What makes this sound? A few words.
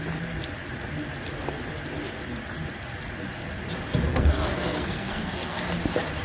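simmering pot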